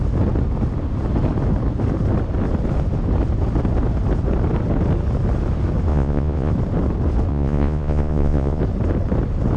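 Steady wind noise rumbling on the microphone of a camera on a moving car, over the car's road and tyre noise.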